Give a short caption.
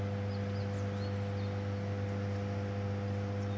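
Hydroelectric power station's steady electrical hum: a deep drone with a stack of higher tones above it, unchanging in pitch and level. Faint, scattered high chirps sound over it.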